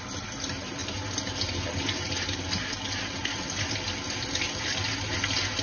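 Kitchen tap running steadily into a sink, the stream splashing over an alabaster figurine held under it while it is wet-polished with fine sandpaper. The sound stops abruptly just before the end.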